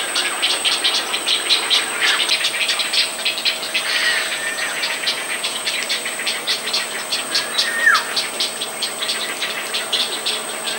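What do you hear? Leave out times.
Nature ambience.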